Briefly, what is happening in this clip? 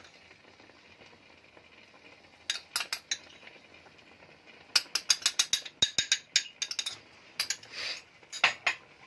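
Spice containers and a metal spoon clinking and tapping against a stainless steel pan as masala powders are tipped onto chicken mince: scattered short clicks.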